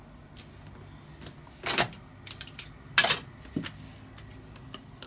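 Two short knocks, about one and a half and three seconds in, with a few faint clicks between: bowls and utensils being handled on a table.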